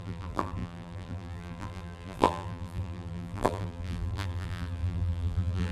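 Tennis ball struck by rackets and bouncing on a hard court during a rally: four sharp pops, the loudest about two and a half seconds in, over a steady low rumble.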